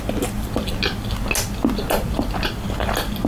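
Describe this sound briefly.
Close-miked eating sounds: a man chewing and biting a chicken roll (a paratha wrap with chicken filling).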